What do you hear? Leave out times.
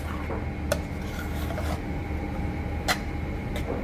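Metal spoon stirring and scraping a thick soybean-paste seasoning in a frying pan, with a few sharp clinks of the spoon against the pan.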